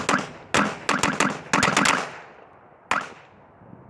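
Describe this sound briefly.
A small pack of Black Cat firecrackers going off.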